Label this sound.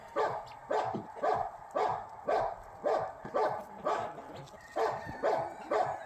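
animal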